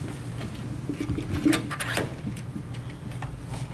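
A few light clicks and taps of small hardware being handled as a camera-control wheel module is plugged back in and fitted, the loudest a little under two seconds in.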